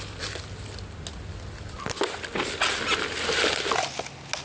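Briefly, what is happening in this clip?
Coconut water poured from a cut green coconut into a bamboo tube, a hissing trickle of liquid. Before it comes a run of sharp clicks and knocks, and a few short high chirps come in between.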